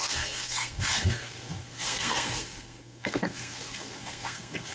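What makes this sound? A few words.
room tone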